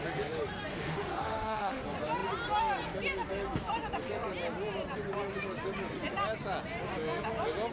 crowded bazaar ambience recorded in Xanthi, Greece on a Saturday morning. The bazaar takes place in the centre of the city each Saturday and it is renowned for its oriental character and the diversity of merchandise on display filled with colours, sounds and life.